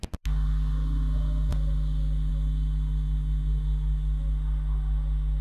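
Steady low electrical hum, a mains buzz with evenly spaced overtones, after a few short chopped-off bursts in the first half second.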